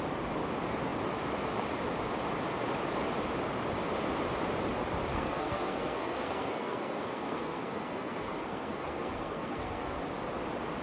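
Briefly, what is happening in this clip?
Steady rushing of wind and sea surf, an even noise with no let-up.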